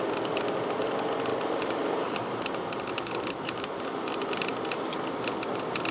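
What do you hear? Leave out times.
Steady road and tyre noise of a car driving, heard from inside the car.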